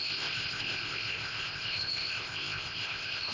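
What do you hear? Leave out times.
Night insects, crickets, chirping: a steady rapid high pulsing.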